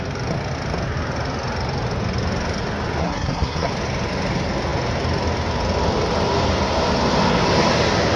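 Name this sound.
bicycle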